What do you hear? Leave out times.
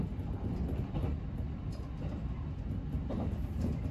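Local electric train running at speed, heard from inside the front car: a steady rumble of wheels on rail.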